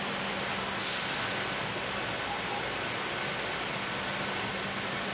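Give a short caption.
Steady hiss with a low hum from a running selective soldering machine.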